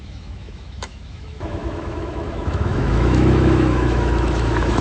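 A motor vehicle engine running close by, growing louder from about one and a half seconds in and then holding steady, with a single click about half a second in.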